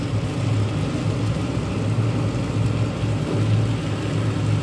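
Vegetables and small fish frying in a kadai as the mustard paste goes in, over a steady low hum.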